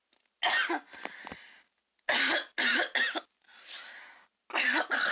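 A girl coughing in bouts: one cough about half a second in, a quick run of three around the middle, and two more near the end, with faint breaths between. It is a cold-type cough, from a cold she feels she may be getting.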